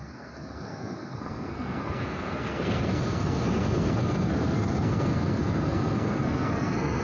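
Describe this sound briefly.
Sea surf.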